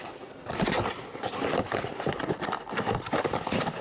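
Small cardboard blind box handled and moved about on a wooden tabletop: a quick run of light knocks and rustling that starts about a second in.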